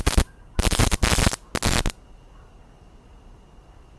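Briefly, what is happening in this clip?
Electric bug zapper's high-voltage grid arcing as insects strike it.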